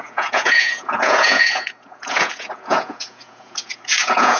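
Dishes and kitchen containers clattering and knocking together in a run of short bursts, two of them early on with a ringing clink.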